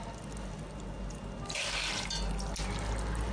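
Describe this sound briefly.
Wet soaked lentils tipped from a metal ladle into a steel pot of chopped vegetables.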